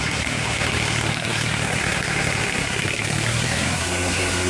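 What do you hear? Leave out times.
A farm tractor's diesel engine running steadily as it drives through a wet paddy field, heard close from the driver's seat; its pitch dips and rises a few times.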